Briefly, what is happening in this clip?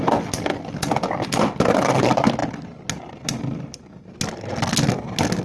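Two Beyblade spinning tops whirring and scraping across a plastic stadium floor, with many sharp clacks as they strike each other.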